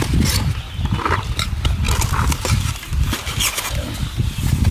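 Metal spoons and ladles scraping and clicking against a large aluminium tray and foam food boxes as rice and curry are served out, over an uneven low rumble of wind on the microphone.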